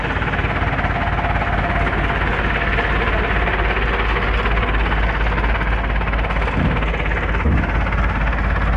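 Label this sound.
truck engine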